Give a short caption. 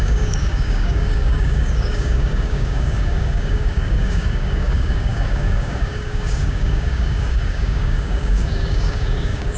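Steady low rumble of outdoor background noise with a faint steady hum above it and a few faint clicks.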